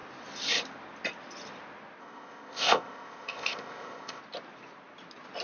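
White thread being pulled through the stitch holes of thick full-grain leather during hand-stitching: a few short rasping swishes, the loudest about two and a half seconds in, with small clicks in between.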